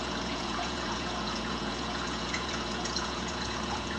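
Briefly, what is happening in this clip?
Aquarium water circulating: a steady trickle with small bubbling crackles, over a constant low hum of running equipment.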